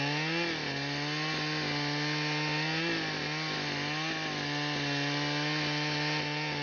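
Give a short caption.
Two-stroke chainsaw ripping lengthwise along a log, its engine held at high speed under load.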